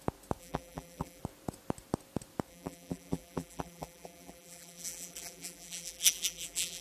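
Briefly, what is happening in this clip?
Long fingernails tapping on small light wooden blocks close to the microphone.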